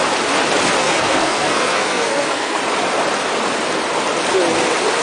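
Steady rush of sea waves, an even hiss with no single break standing out.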